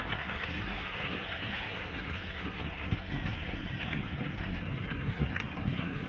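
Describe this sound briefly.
Wind rushing over a phone's microphone outdoors: a steady hiss and rumble with a few faint clicks.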